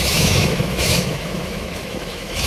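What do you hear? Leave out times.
Boat engine on a loaded barge-ferry running steadily while its propeller churns the water.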